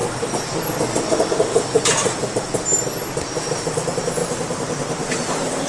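A motor vehicle engine running close by, pulsing quickly and then settling into a steady hum near the end, with a sharp click about one and a half seconds in.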